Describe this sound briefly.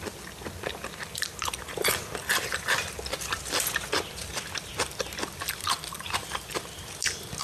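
A person chewing and crunching mouthfuls of spicy papaya salad.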